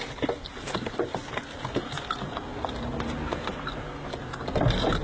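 Light, irregular tapping and pattering of pigeons' feet and beaks on a car's hood and windshield, heard from inside the car. A louder bump comes near the end.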